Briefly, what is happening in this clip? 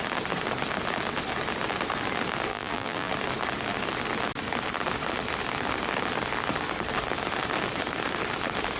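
Steady rain falling: a continuous hiss dotted with many small ticks of individual drops.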